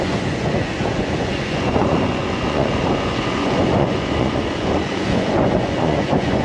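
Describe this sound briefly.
A motor vehicle running steadily, with wind rushing over the microphone.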